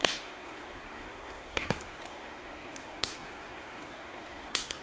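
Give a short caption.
Campfire of burning wood crackling in a stone fire ring: sharp irregular pops and snaps, some single and some in quick clusters, over a steady hiss.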